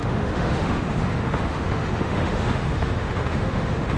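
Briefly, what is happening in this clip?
Steady road noise from a car at highway speed: a constant low tyre rumble with wind noise over it.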